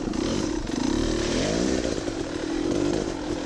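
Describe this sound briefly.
Dirt bike engine running under way on a rough trail.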